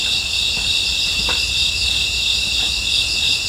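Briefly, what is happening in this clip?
Night insect chorus: several steady high-pitched trills.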